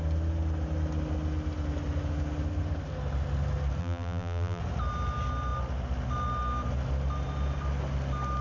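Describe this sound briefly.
John Deere 329D compact track loader's 3.0 L four-cylinder turbo diesel running, its revs rising and falling as the loader works.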